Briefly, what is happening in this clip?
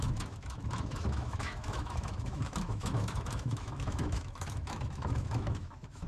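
Clattering and scraping of a plastic kennel door being worked into place against an aluminum dog box on a pickup bed, dense with short knocks, with beagles moving about inside.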